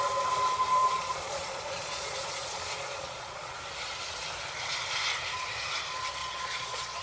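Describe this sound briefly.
Narrow-gauge steam train running on the line.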